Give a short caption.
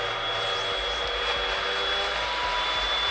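Hoover WindTunnel UH70120 bagless upright vacuum running with a steady high whine, sucking through its hose and edger tool along the carpet edge at the baseboard.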